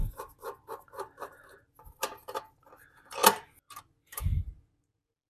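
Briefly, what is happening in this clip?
Small metal clicks and ticks of needle-nose pliers working the spring and throttle linkage on a Tecumseh engine's carburetor.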